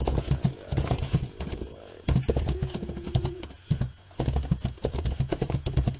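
Computer keyboard and mouse being worked: rapid, irregular clattering clicks and taps close to the microphone, with one sharper click about two seconds in, followed by a brief steady tone lasting under a second.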